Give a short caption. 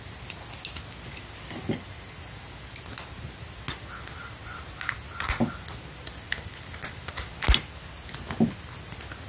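Master Lock No. 3 padlock being picked with a bent tension wrench worked in the keyway.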